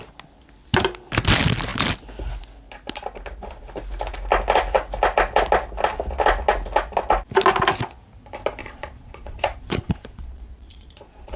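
Handling noise as a small Phillips screwdriver takes screws out of a plastic machine case: a rubbing, crinkling burst, then a quick run of clicks about five a second, then a few scattered clicks.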